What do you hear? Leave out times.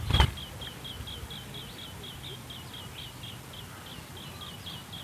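A faint bird call.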